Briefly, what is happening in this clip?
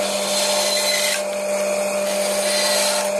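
Band saw running and cutting through notched wooden lattice strips.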